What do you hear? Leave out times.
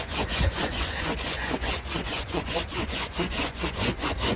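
Wood being sawn by hand with a saw, a steady run of back-and-forth strokes.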